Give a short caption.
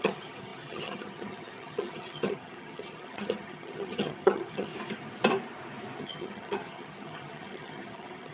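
Wooden spatula stirring okra and onions frying in a metal pot, with frequent irregular scrapes and knocks against the pot over a steady low hum.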